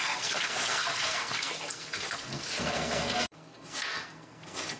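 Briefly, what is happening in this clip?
Kitchen handling sounds.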